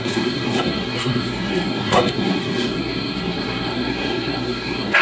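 Steady electrical hum from a room appliance, with one sharp click about two seconds in and a loud burst of noise just before the end.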